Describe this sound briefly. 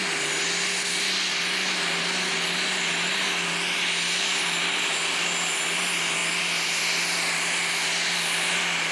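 Super stock pulling tractor's turbocharged diesel engine running flat out under load, with a high whine over a steady engine note.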